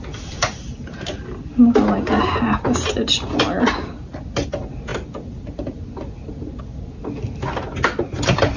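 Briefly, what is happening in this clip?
Domestic sewing machine stitching a zipper onto vinyl in short runs.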